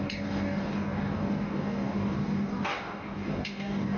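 Metal skimmer striking the rim of a large iron kadhai of frying dough rings: three sharp clanks, one just after the start and two about three seconds in, over a steady low hum.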